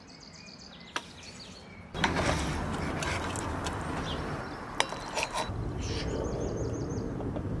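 Wooden spoon scooping menemen from a large pan, with a few clinks of metal serving plates. A steady rushing noise sets in about one and a half seconds in, and birds chirp.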